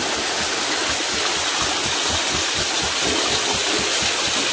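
Steady rush of a forest stream flowing over rocks.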